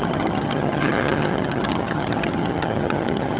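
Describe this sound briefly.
Steady outdoor harbour ambience: an even wash of background noise with scattered faint clicks and ticks, and no single event standing out.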